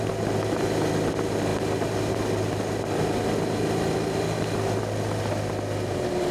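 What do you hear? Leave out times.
BMW R 1200 GS flat-twin boxer engine running at road speed, with wind noise over the bike-mounted microphone.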